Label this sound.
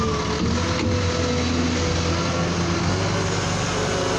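wheel loader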